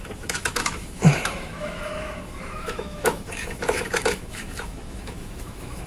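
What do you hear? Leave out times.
Scattered clicks and knocks of hands handling a CPU water-cooler's plastic pump head, mounting and cables inside a desktop PC case.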